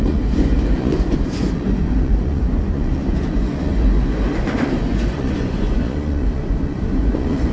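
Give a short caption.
Freight train of covered hoppers and open hoppers rolling past at close range: a steady, loud rumble of steel wheels on rail, with scattered clicks and clunks from the wheels and cars.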